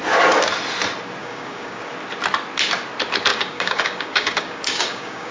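Computer keyboard keys tapped in a quick run of a dozen or so clicks as a password is typed at a login screen, with a soft rustle about half a second in before the typing starts.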